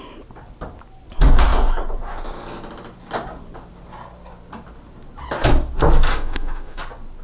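A sudden thump about a second in that dies away over about a second, then a few more knocks near the end.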